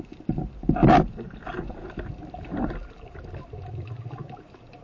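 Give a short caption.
Underwater handling noise from a free diver at work among rocks: irregular muffled knocks, clicks and rushes of water, busiest in two long stretches, over a faint steady whine.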